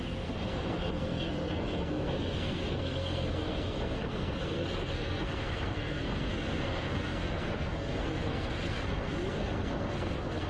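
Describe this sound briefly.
Honda CG 125's single-cylinder four-stroke engine running at a steady pace while riding, with wind rushing over the microphone.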